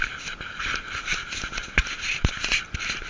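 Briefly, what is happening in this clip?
Scraping and rubbing of a cat-mounted GoPro against the cat's fur and harness as the cat moves, with irregular sharp knocks.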